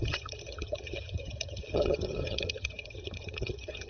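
Water bubbling and trickling, with many small irregular splashes over a steady low hum.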